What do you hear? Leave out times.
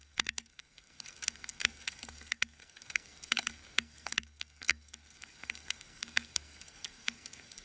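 Hailstones striking the ground and the camera close by: a dense, irregular patter of sharp clicks and ticks, some much louder than others. Wind rumbles on the microphone off and on underneath.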